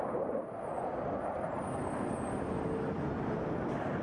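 A Boeing F/A-18 Hornet's twin jet engines at low altitude: a loud, steady rush of jet noise.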